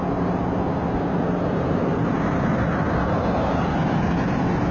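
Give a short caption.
Road traffic: vehicle engines running steadily.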